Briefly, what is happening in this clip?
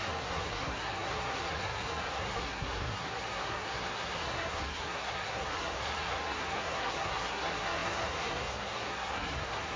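Reading & Northern diesel locomotive running at low speed, a steady rumbling drone with no distinct knocks or horn.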